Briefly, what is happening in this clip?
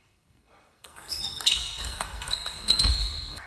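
Table tennis rallies.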